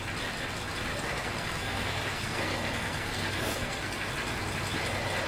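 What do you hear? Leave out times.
Bicycle drivetrain and indoor trainer running steadily under continuous pedalling: an even mechanical whir with a constant low hum.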